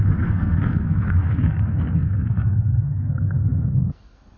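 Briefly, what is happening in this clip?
Hot tub jet churning water right against the microphone: a loud, low, rumbling wash of bubbles.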